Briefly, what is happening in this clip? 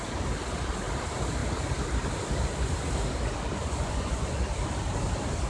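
Rain-swollen river water pouring over a dam and rushing through the fish ladder channel: a steady, full roar of white water with no breaks.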